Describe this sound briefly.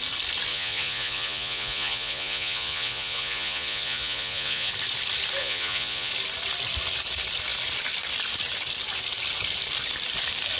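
Steady hiss of a pot of greens steaming and simmering.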